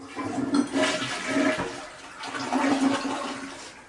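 Water rushing through bathroom plumbing, with a steady low tone under the rush, coming in two surges and dying away near the end.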